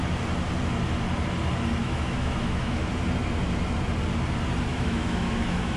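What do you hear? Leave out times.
Steady, loud machinery drone of a ship's engine room, with several low, even hum tones and no change in pitch or level.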